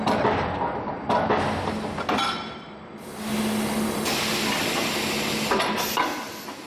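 Servo-motor electric screw press striking the die four times, about once a second. Then, about three seconds in, a steady spray hisses across the opened die for a couple of seconds, with a few clicks near the end.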